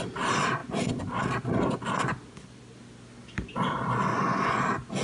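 Scratching the coating off a paper scratch-off lottery ticket: a run of short rough scrapes, a pause of about a second, then one longer steady scrape and a few more strokes.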